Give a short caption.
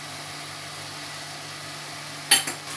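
Chicken pieces frying gently in oil with a steady sizzle.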